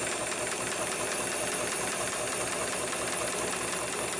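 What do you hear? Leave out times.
HIGHTEX 7273PLK automatic programmable pattern sewing machine stitching heavy webbing belt, its needle running in a fast, steady stitching clatter with a continuous high hiss above it.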